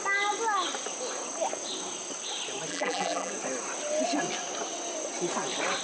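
Murmured voices of onlookers, with a few crisp crunches from a giant panda biting and chewing a bamboo shoot, over a steady high insect drone.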